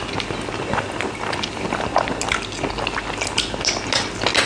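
Close-miked eating sounds from people eating fufu and chicken by hand: scattered wet mouth smacks and clicks of chewing and finger-licking, growing more frequent and louder in the second half.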